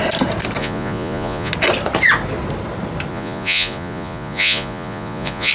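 Hand ratchet clicking in three short bursts about a second apart near the end, after a few light metallic clicks.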